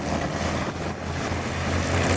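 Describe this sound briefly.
Avro Lancaster's four Merlin V12 piston engines running at low power on the ground, a steady deep drone of engines and turning propellers.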